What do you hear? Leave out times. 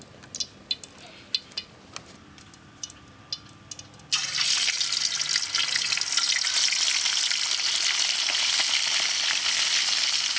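Pork chop pieces deep-frying in hot oil in a metal wok.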